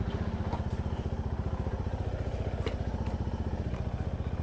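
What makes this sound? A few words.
motorcycle engine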